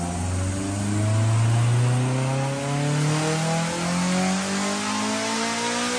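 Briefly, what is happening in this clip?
Supercharged Honda S2000 four-cylinder engine at full throttle on a chassis dyno, breathing through a single titanium exhaust, revving in one continuous pull with its pitch rising steadily. On this run boost peaked and fell away at the top end because the supercharger drive belt was loose.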